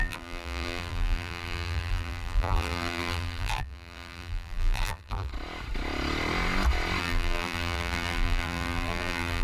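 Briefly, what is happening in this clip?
Yamaha 450 single-cylinder four-stroke dirt bike engine revving up and down as it is ridden over rough trail, with sharp knocks and clatter from the bike striking obstacles.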